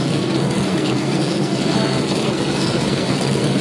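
Steady road noise inside a moving car's cabin, its engine and tyres running on a rain-wet road.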